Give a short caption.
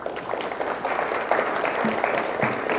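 Audience applause: a spread of many hands clapping.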